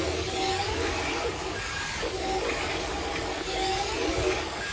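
Remote-controlled toy wheel loader's small electric motors running with a low hum as it makes small moves, with short high tones recurring about once a second.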